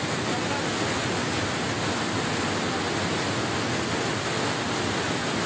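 A waterfall pouring down at very close range, a steady loud rush of falling and splashing water that starts abruptly a moment in.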